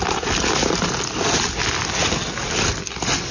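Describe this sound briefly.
Crinkling and rustling of black plastic bags and stiff folded sails being handled and pushed aside by hand.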